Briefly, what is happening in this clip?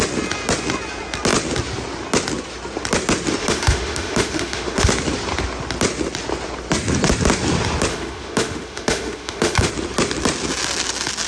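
Fireworks going off in a rapid, irregular barrage.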